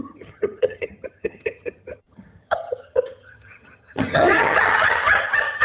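Human laughter: a quick run of short, repeated laughs, then a louder, higher-pitched laugh starting a little past three and a half seconds in.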